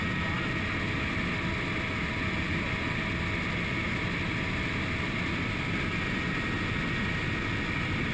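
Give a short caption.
Helicopter cabin noise in level flight: a steady engine and rotor noise with a thin, high, steady whine on top.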